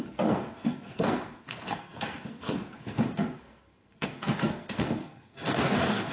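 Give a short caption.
Large coarse-toothed handsaw cutting through timber held in a wooden sawbuck. It starts with irregular short strokes and knocks.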